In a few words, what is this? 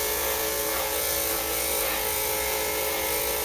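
hair clippers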